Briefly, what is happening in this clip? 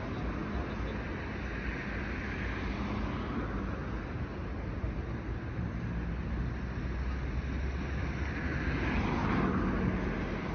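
City street traffic: a steady hum of motor vehicles.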